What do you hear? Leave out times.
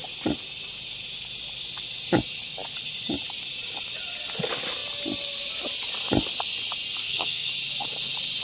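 Wild boar sow and newborn piglets at the teat.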